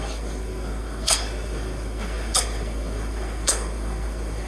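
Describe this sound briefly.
Golden retriever puppy hiccuping.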